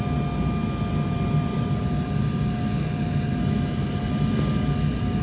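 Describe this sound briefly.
Jet airliner cabin noise on approach: a loud, steady rush of engine and air noise, with a few steady whining tones above it.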